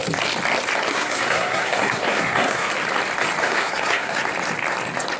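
Audience applauding, starting suddenly and keeping up steadily, easing off slightly near the end.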